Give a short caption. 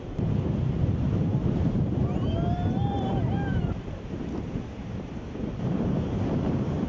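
Wind buffeting the microphone over the wash of breaking ocean surf, rising and falling in gusts.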